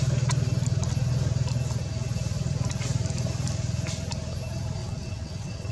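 A vehicle engine running at a low, steady pitch and slowly fading away, with a few faint clicks on top.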